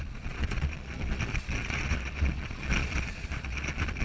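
Speedboat running fast across choppy sea: wind buffeting the camera's microphone with irregular low thumps over a steady rush of water and engine noise.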